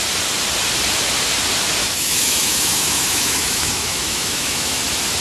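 Steady roar of a large waterfall's rushing water, turning brighter and hissier about two seconds in.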